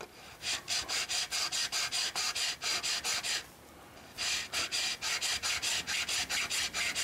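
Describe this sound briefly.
Round file rasping back and forth on an atlatl's wooden riser, taking down a riser that sits too high for the dart.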